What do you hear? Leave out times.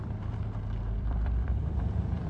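Chevrolet Silverado's 6.0-litre Vortec V8 gas engine running as the truck moves across a gravel lot.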